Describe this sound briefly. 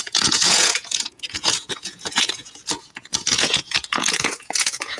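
Trading-card pack wrapper being torn open and crinkled by hand.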